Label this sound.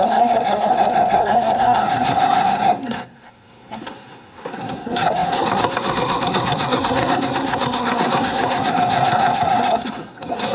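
sewing machine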